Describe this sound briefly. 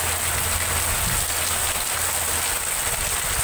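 Heavy rain falling steadily, a continuous hiss with many small drop ticks as it splashes on a wet concrete path and the field beyond.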